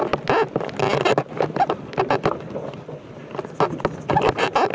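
Irregular knocks, clicks and scrapes of a crowd of masked people moving and jostling close by.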